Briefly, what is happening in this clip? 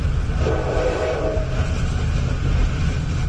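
Loud, steady low rumble of a diesel-hauled passenger train running at speed.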